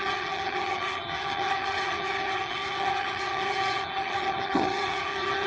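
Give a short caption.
Machining spindle of the ARROW parallel-kinematic robot running steadily as it cuts a workpiece, a constant whine of several tones over a hiss.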